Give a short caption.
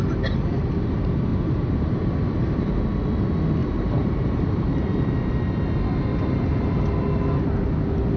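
Airbus A321neo cabin noise on approach: a steady roar of engines and airflow with a steady hum.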